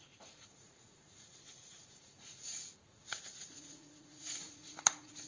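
Salt shaken from a plastic salt container into a bowl of cottage cheese: a few faint rattles and clicks of handling. A faint steady hum comes in a little past halfway.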